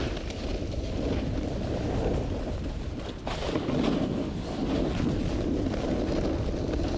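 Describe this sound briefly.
Wind rushing over the microphone during a fast run down a groomed ski slope.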